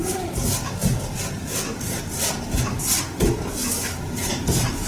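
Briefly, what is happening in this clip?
Silicone spatula scraping and stirring flour and liquid in a stainless steel bowl, working them together into a rough dough.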